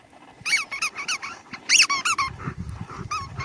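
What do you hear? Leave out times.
A dog whining in short, high-pitched squeaky cries that bend in pitch, coming in little runs of two to four, about a dozen in all.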